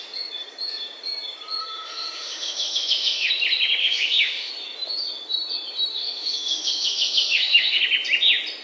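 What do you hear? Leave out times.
Songbird singing.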